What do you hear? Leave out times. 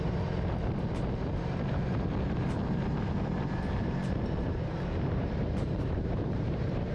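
Side-by-side UTV engine running steadily while riding, a loud low drone with scattered sharp clicks over it.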